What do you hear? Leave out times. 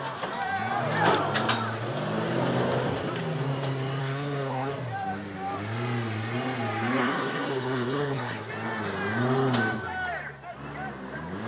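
Off-road race buggy's engine revving hard under load, its pitch rising and falling repeatedly as it claws up a steep dirt climb.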